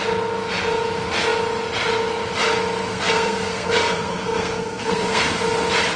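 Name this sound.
steam locomotive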